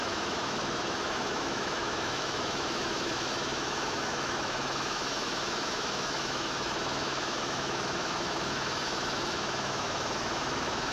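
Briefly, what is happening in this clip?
Rescue helicopter hovering, its rotor and turbine engine running loud and steady.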